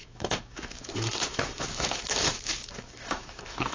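Foil trading-card pack wrapper crinkling and crackling as it is handled in the hands, a string of sharp crackles with the loudest about one and a half and two and a half seconds in.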